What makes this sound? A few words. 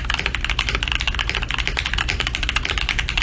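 mechanical keyboard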